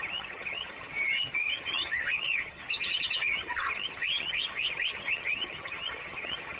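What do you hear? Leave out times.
Small songbirds chirping, whistling and trilling over a steady trickle of running water.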